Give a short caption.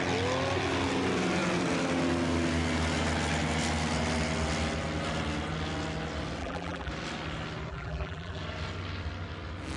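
Piston engines and propellers of light high-wing planes flying a low formation pass.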